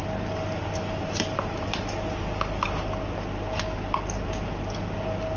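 A person chewing mouthfuls of watermelon, with a few light, irregular clicks of a metal spoon against a plastic tub. A steady low hum runs underneath.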